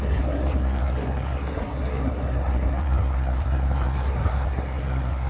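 Steady low rumble of river water running over rocks. Faint, high, quick chirps from small birds come right at the start and again about one and a half seconds in.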